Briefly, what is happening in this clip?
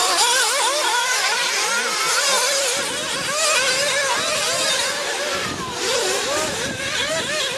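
Several nitro-powered RC buggy engines racing at once, their high-pitched whine rising and falling rapidly and overlapping as the cars accelerate and brake round the track.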